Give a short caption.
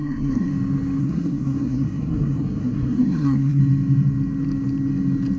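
Begode EX.N electric unicycle's hub motor whining steadily while cruising, over a dense road and wind rumble.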